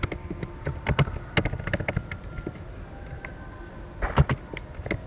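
Typing on a computer keyboard: irregular key clicks, with a quick cluster of keystrokes about four seconds in.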